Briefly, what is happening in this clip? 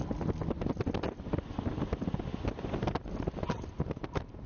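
BMW 3 Series sedan heard from inside the cabin on an autocross run: the engine pulls hard with road rumble, and wind buffets the microphone with crackling gusts.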